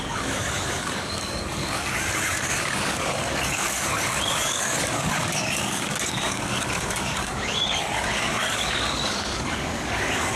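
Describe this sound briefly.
RC off-road buggy running laps, its motor giving a high-pitched whine that rises and falls as the throttle is opened and closed, louder in stretches as the buggy comes nearer.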